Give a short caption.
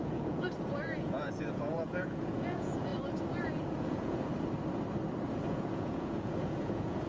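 Steady road noise inside a moving car: an even rumble of tyres and wind in the cabin.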